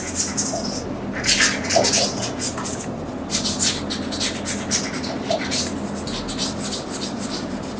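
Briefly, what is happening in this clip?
Sandpaper rubbed by hand over a small metal teapot part, in bouts of quick back-and-forth strokes with short pauses between them.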